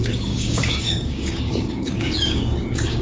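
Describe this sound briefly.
Close-up eating sounds: fingers mixing rice on a banana leaf, with small wet clicks, smacks and chewing. A steady low hum underlies it.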